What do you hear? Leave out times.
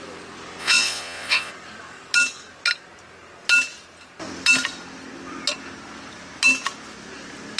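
Steel striking steel.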